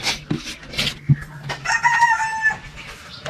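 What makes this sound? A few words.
rooster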